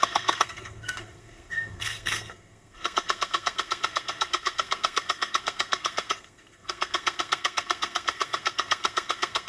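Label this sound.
airsoft gun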